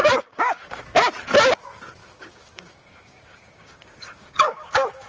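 Huntaway dog barking loudly: a quick run of about six barks, a pause of nearly three seconds, then three more barks near the end.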